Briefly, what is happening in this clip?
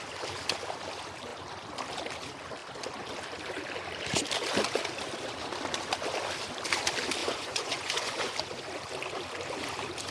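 A hooked salmon splashing and thrashing at the surface of shallow creek water as it is brought in and grabbed by hand, over the steady rush of the flowing creek.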